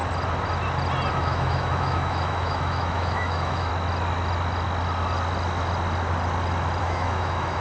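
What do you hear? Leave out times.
Outdoor ambience of insects.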